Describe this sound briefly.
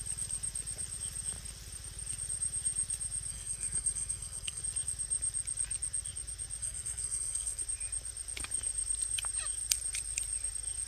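A steady, high-pitched insect trill runs throughout over a low rumble, with a few small scattered clicks from hands handling the fish and fishing hook.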